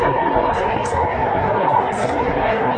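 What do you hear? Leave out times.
BART rapid-transit car running at speed: a loud, steady rumble and hiss of wheels on track.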